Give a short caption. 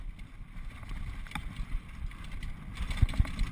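Xprezo Furax freeride mountain bike descending a rough dirt trail at speed: a steady rush of tyre and trail noise with frequent sharp knocks and clatters as the bike hits bumps.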